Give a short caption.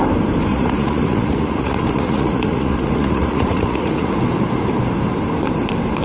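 Hurricane-force wind with driving rain, buffeting the microphone in uneven gusts.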